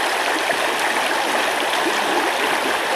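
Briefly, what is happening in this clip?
Small river rushing steadily over a shallow, rocky riffle.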